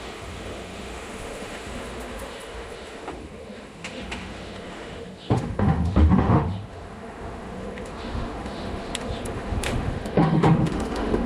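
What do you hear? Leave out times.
Tyre roll and wind noise from a Specialized Turbo Levo electric mountain bike riding over paved streets.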